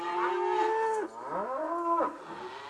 enscherange, cow herd
A herd of cows nearby the street on a big meadow. A short excerpt of the sound of them mooing on a mild windy summer afternoon.
Eine Kuhherde nahe der Straße auf einer großen Wiese. Ein kurzer Auszug aus dem Geräusch von ihrem Muhen an einem milden windigen Sommernachmittag.
Enscherange, troupeau de vaches
Un troupeau de vaches dans une prairie proche de la route. Petit extrait du son de meuglement sur fond d’après-midi d’été doux et venteux.
Luxembourg